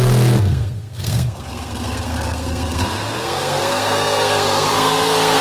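Lifted mud-bog pickup trucks' engines at full throttle. A loud steady high-revving engine note breaks off abruptly under a second in, then another truck's engine winds up with rising pitch about three seconds in and holds at high revs.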